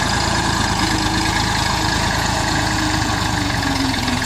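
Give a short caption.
Tractor diesel engine running steadily as it pulls a plough through a cotton crop.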